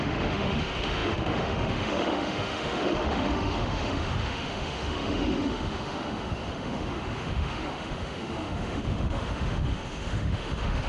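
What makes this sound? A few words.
jet engine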